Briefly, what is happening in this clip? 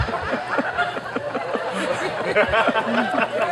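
Audience laughing and chuckling, many voices overlapping.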